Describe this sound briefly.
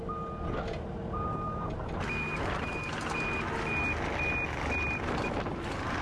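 New Holland compact track loader (skid steer) running, heard from the cab with its engine and hydraulics droning steadily and a few clanks.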